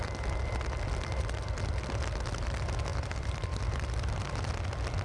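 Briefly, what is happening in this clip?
Boeing 777-300 airliner's two turbofan engines at takeoff thrust on the takeoff roll: a loud, steady low rumble with a high whine over it.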